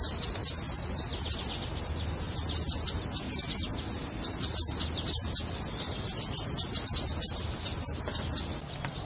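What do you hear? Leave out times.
Steady high-pitched chorus of insects.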